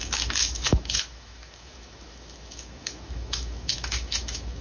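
Foil shield of a DC power cable crinkling and tearing as it is peeled off by hand: faint scattered crackles, with a soft bump about a second in. The crackles thin out in the middle and come back sparsely near the end.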